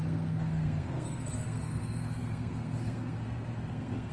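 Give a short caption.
Garbage truck's diesel engine running down the street, stepping up in pitch and holding there.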